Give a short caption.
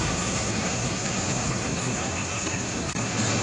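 Car engines idling steadily under a constant high-pitched tone.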